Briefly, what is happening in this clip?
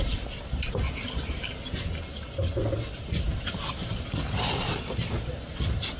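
A person slurping spicy chicken soup from a paper bowl, with wet mouth and swallowing noises that come in irregular bursts and a few sharp clicks.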